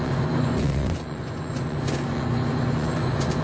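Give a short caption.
A large emergency vehicle's engine running steadily at an even speed close by.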